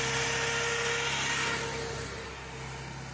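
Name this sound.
jeep engine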